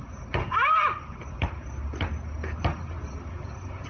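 A basketball hitting the hoop, then bouncing hard on pavement several times, with one more bounce near the end. A short shout comes just after the first hit.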